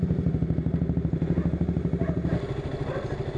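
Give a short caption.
Single-cylinder KTM motorcycle engine idling close by, a fast even pulsing beat.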